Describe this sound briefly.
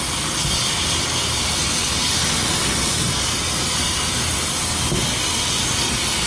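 A soapy sponge squeezed and wrung in a sink full of suds: wet squishing over a steady watery hiss.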